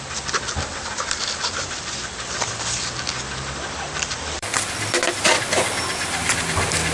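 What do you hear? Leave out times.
Small metal fasteners and fittings handled with gloved hands against a plastic gutter bracket.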